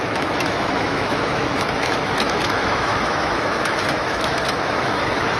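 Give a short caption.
Model train running on its track: a steady whirring rumble of wheels and motor, with frequent irregular clicks as the cars roll over the rail joints.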